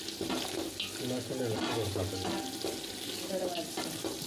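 Wooden spatula stirring and scraping chicken masala around a metal pot, with a few separate scraping strokes over the sizzle of the frying masala.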